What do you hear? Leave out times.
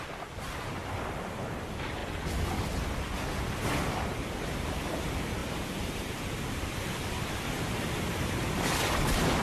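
Sound-design rumble.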